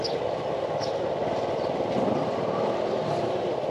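Steady hum of city street traffic and engines, with a few faint ticks.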